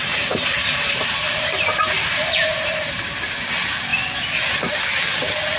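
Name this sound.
spatula in wok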